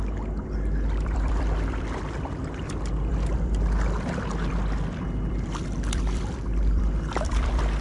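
Fast river current rushing, with wind buffeting the microphone in a fluctuating low rumble. A few short clicks come between about five and seven seconds in.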